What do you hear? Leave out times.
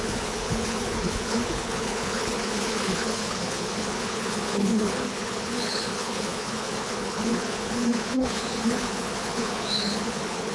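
A honey bee colony humming steadily as it clusters on and around its wooden hive box, freshly transferred into it.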